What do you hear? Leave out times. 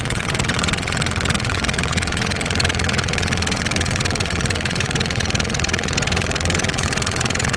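Diesel engine of heavy earthmoving machinery running.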